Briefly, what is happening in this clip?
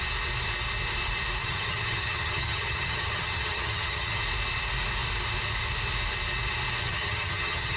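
English Electric Lightning's Rolls-Royce Avon turbojet (engine number 2) running steadily on a ground run, loud. A continuous low rush sits under a steady high-pitched whine.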